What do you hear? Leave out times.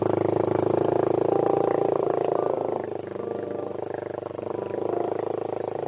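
Yamaha Raptor 250's single-cylinder four-stroke engine, fitted with a Barker full exhaust, running at idle just after being started.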